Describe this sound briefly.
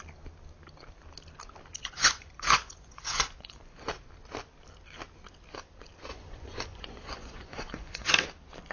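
Close-miked eating: loud crisp crunching bites into a raw white onion and chewing, with wetter chewing of chicken and rice in yogurt sauce in between. A steady low hum sits under it.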